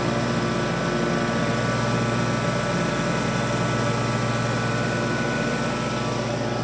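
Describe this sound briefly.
John Deere S240 riding mower's engine running steadily at a constant speed, with no revving.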